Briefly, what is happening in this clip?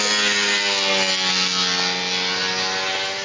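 A control-line model airplane's small glow engine runs steadily at flying speed.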